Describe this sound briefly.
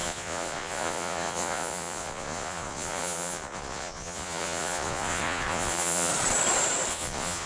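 Container freight train rolling past close by: a steady rush and rattle of steel wheels on rails that swells and eases as the wagons go by.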